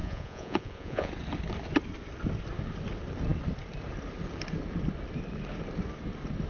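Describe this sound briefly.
Wind buffeting the microphone in a steady low rumble, with a few sharp clicks and knocks scattered through it.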